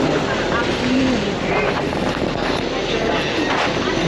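Indistinct chatter of passers-by over a steady street hum, with a couple of sharp clicks about two and a half seconds in and a short hiss near the end.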